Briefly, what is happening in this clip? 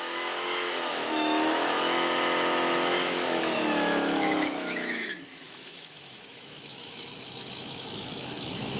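Supercharged 6.2-litre Hemi V8 of a Dodge Challenger SRT Hellcat revving hard in a burnout with tyres squealing.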